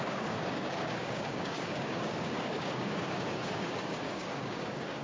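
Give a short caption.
Steady rushing noise of a tsunami flood surging through a town with its debris, with scattered faint crackles.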